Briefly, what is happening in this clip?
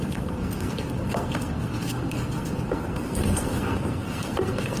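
A German shepherd playing with a hard-plastic handled ball on concrete: three short, sharp clicks and knocks.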